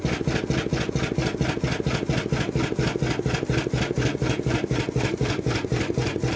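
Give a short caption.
Krimo single-cylinder 21.9-litre hot-bulb oil engine running steadily at its slow working speed, a regular, even beat from the big single cylinder.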